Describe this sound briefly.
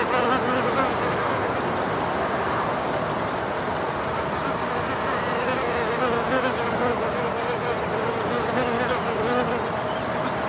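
A crowd of wild bees buzzing steadily at their nest, many wings humming together at slightly shifting pitches.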